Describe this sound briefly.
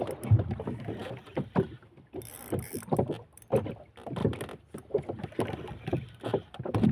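Water slapping and knocking irregularly against a small boat's hull, with rod and spinning-reel handling and cranking while a big tuna is fought on the line.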